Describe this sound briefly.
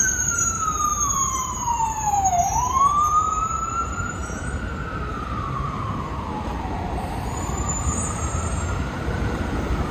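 Emergency vehicle siren in a slow wail.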